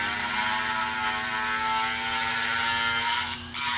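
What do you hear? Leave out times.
Flex-shaft rotary grinder with a burr cutting the aluminum poured into the EGR port of a cast iron Oldsmobile cylinder head: a running motor whine whose pitch repeatedly sags and recovers as the bit bites, over a gritty cutting hiss.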